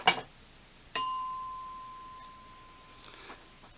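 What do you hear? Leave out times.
A short knock.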